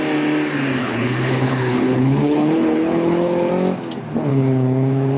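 Saab 99 EMS rally car's four-cylinder engine pulling hard, its pitch climbing for several seconds, then a brief dip about four seconds in as it shifts up and carries on at a lower pitch. A hiss of tyres on gravel runs underneath.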